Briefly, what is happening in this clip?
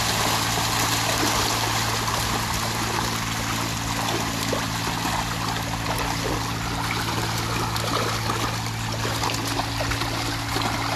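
Water trickling and running steadily.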